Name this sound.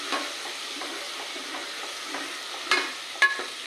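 frying food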